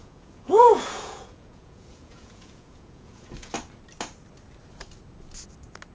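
Plastic parts of a Transformers action figure clicking and ticking as a hand adjusts them, a few scattered clicks. About a second in there is a brief, louder tone that rises and falls, with a hiss.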